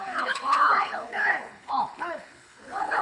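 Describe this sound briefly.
Several people talking at once: lively group chatter with no single clear voice.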